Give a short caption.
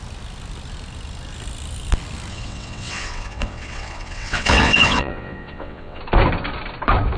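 BMX bike knocking and clattering on concrete as it is ridden onto ledges and hopped.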